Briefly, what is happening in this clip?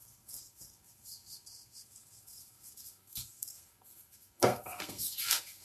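Hands handling paper and stationery on a desk.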